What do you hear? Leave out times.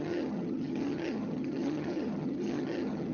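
Porsche 908/03's 3.0-litre air-cooled flat-eight racing engine, stationary and being revved over and over.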